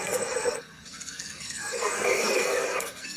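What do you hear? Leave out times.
A 1/12-scale RC crawler's small electric motor and gearbox whining and grinding as it climbs over rocks and dirt.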